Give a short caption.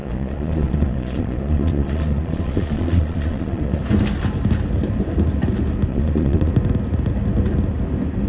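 Train running on rails.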